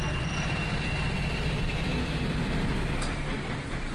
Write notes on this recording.
in convenience store, traffic sound, heavy motorcycle enthusiasts gather here to chat and take a break, Insect beeps, Binaural recordings, Sony PCM D100+ Soundman OKM II